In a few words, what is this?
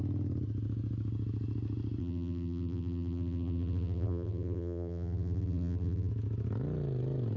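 engine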